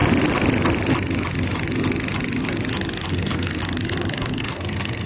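Automatic paper-card friction feeder and film pillow packing machine running: a steady motor hum under a fast, even mechanical clatter of the feed rollers and conveyor.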